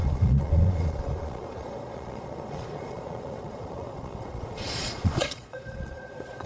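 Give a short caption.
Golf iron striking a ball off an artificial-turf hitting mat.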